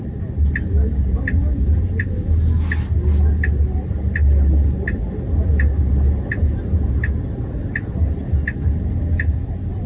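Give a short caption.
Tesla's turn-signal indicator ticking steadily inside the cabin while the car waits to turn left, over a low cabin hum.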